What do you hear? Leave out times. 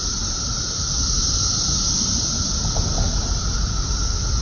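Brood X periodical cicadas chorusing.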